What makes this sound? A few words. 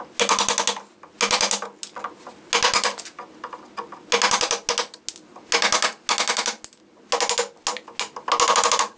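chisel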